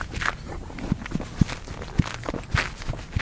Horse Graze 1
Recording of a horse grazing a grass in a field
animal, chew, chewing, eat, eating, grass, graze, horse